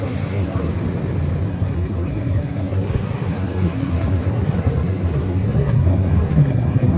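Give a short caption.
Road and engine noise heard inside a moving vehicle on a highway.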